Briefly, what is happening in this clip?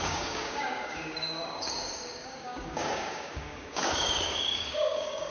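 Badminton rally: repeated sharp strikes of rackets on a shuttlecock, with shoes squeaking on a wooden sports-hall floor, echoing in a large hall.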